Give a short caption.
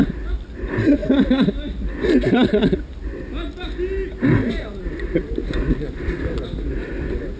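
Men's voices further off, calling and talking in short bursts.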